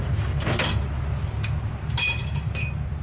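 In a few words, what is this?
ratchet wrench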